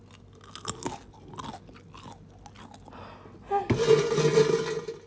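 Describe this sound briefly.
Crispy air-fried tofu crunching close to the microphone.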